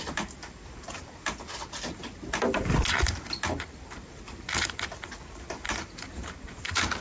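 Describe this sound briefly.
Varied tits feeding at a bowl of sunflower seeds close to the microphone: scattered light clicks and taps of seeds being picked over and pecked, with louder clusters of scuffling and seed rattle several times as a bird shifts about in the bowl.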